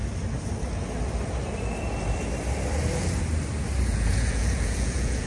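Outdoor city traffic noise: a steady low rumble of road traffic, with a vehicle passing a little louder around the middle.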